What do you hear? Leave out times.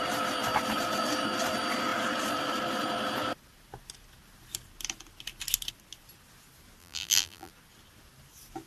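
Handheld rotary engraver running with a steady whine, grinding excess cured epoxy resin off a ring.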